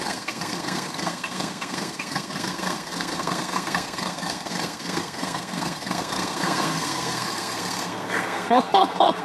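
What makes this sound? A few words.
diesel engine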